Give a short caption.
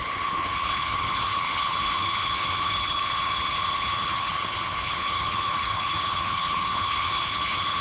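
B-52 bomber's eight Pratt & Whitney TF33 turbofan jet engines running steadily at low power, a constant high whine over a broad rumble.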